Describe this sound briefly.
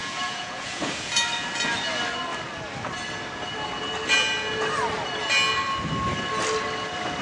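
Vintage trolley cars rolling past on rail, their wheels clicking and knocking over the track joints.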